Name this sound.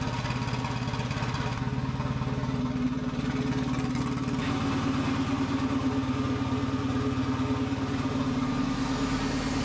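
car engine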